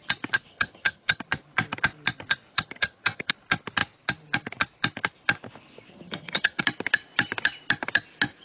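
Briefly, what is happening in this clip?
Rapid ringing taps of a flat iron bar striking a bamboo rammer, packing dark firework composition into bundled paper tubes for ground spinners.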